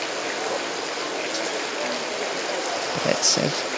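Steady, even hiss of running water from the diving pool, with one brief word of commentary near the end.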